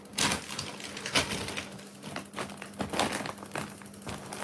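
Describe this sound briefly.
Thin clear plastic bag crinkling and rustling in irregular bursts as a cat paws and pushes into it.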